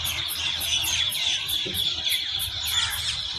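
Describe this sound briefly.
Steady high-pitched chirring of insects, such as crickets or cicadas, running on without a break.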